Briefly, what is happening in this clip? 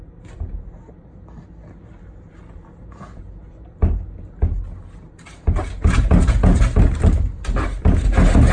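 A pug scratching rapidly at a closed door with its front paws, claws scraping on the door. It starts with a few faint taps.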